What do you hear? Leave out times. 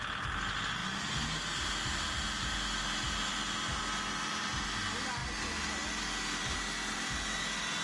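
Kubota MU5501 tractor's four-cylinder diesel engine running as the tractor moves.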